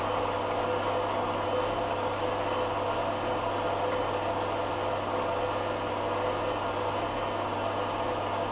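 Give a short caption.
Hoover A8506 washer-dryer running during a cotton rinse: an even, unchanging mechanical hum with a low drone under it.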